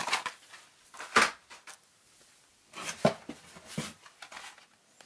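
Carded Hot Wheels cars being pulled out of a cardboard case: a few scattered light clicks and scrapes of plastic blister packs and card against cardboard, with short silences between.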